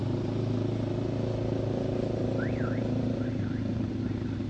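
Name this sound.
motorcycle engine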